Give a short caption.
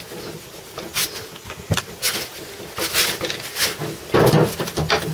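Metal clinks and rattles.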